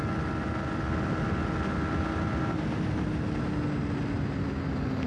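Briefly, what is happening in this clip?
Yamaha motorcycle riding at highway speed in sixth gear: wind rushing over the microphone with a steady engine drone underneath.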